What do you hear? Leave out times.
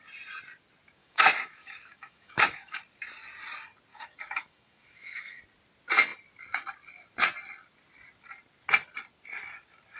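Manual hand plough with metal tines and wooden handles being worked through dry soil: irregular sharp knocks and clinks from the tines and frame, with crunching of soil clods breaking up between them.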